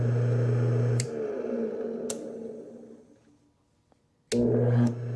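Old GE half-horsepower electric utility motor running with a steady electrical hum. About a second in, a click cuts the power, the hum stops at once and the motor whirs down to a stop over about two seconds. Near the end the hum comes back suddenly as the motor is powered up and runs again.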